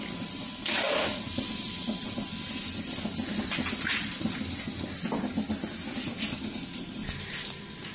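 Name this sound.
frying pan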